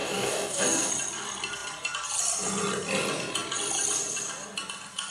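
Jangling, clinking metal percussion in uneven bursts every second or two, with a ringing shimmer on each burst: the live accompaniment to a tholpavakoothu shadow puppet performance.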